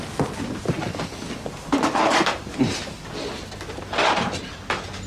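Handling noises in a small room: a few sharp knocks followed by short rustles and scrapes as objects are picked up and moved.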